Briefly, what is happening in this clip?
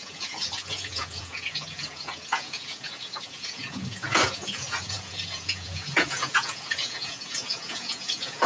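A few sharp kitchen knocks and clatters of a knife and utensils against a cutting board and counter.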